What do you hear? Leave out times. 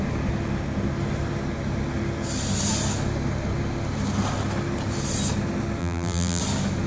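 Log processor's diesel engine drones steadily while its harvester head cuts logs.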